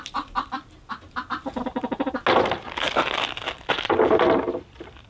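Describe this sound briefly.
A flock of chickens.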